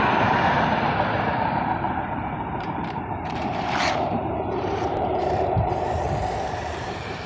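Vehicle noise on a street: an even rushing sound, loudest at the start and slowly fading, with a short hiss about four seconds in.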